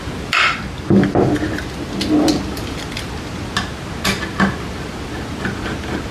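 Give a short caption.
Scattered clicks and knocks as a Phillips screwdriver and the plastic-and-metal ignition lock housing are handled while its retaining screws are taken out.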